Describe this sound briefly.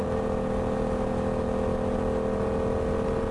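Yamaha R7's parallel-twin engine through a TOCE full-system exhaust, running at a steady engine speed under way.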